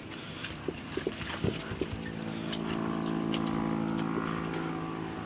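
Light clicks and knocks of metal piston-and-rod assemblies being handled on a wooden workbench, with a steady hum underneath.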